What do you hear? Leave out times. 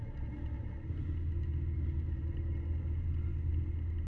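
Motorcycle engine running as the bike is ridden along, a loud steady low rumble.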